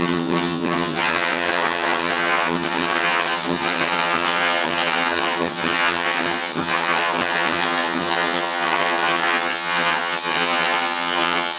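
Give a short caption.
A 108-shot consumer firework cake, a battery of shot tubes and mines, firing in rapid succession.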